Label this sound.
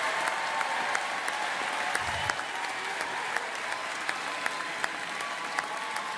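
crowd applause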